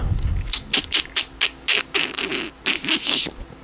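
A quick run of about seven light, sharp clicks over a little more than a second, then fainter rustling and ticking.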